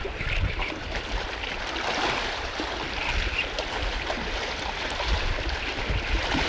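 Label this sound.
wind and waves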